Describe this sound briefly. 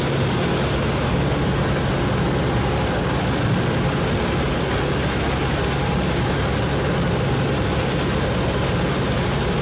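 Whale-watching boat's engine running steadily, a constant low drone with a steady hiss over it.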